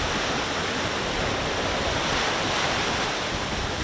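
Small ocean waves washing up over shallow sand in a steady rush of surf, swelling a little near the middle.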